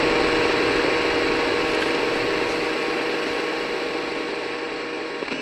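A steady static-like hiss with a faint steady hum beneath it, slowly fading; the hum stops just before the end.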